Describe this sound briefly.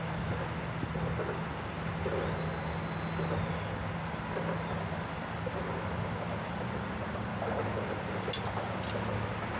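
A boat motor running at a steady speed.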